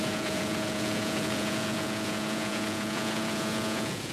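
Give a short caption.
Onboard sound of a Sports 2000 race car's Ford 2.0-litre four-cylinder engine running near the top of its revs. The note climbs through the gears with several upshifts.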